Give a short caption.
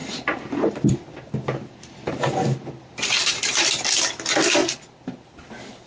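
Hands setting a coiled laptop charger cable and a pen in a plastic bag down on a tabletop.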